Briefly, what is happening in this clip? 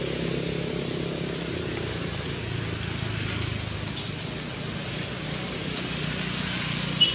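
An engine running steadily with a low hum.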